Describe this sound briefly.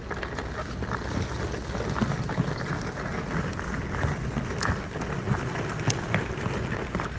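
Plastic wheels of a toddler's push walker rolling across a hardwood gym floor: a steady rumble with scattered small clicks and knocks.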